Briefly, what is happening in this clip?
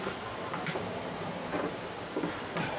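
Plastic mud flap being handled and fitted to a car's wheel arch: scattered light clicks and knocks.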